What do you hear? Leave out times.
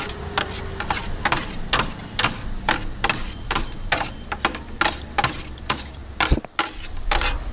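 Metal spatulas clanking and scraping on a flat steel griddle as chicken is chopped and tossed.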